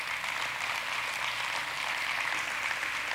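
Congregation applauding steadily. It is a fairly quiet, even patter of many hands clapping.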